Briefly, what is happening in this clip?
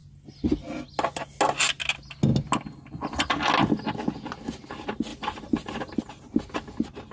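Irregular metallic clicks, clinks and knocks of hands and tools working the rear suspension hardware while a new rear upper control arm is fitted.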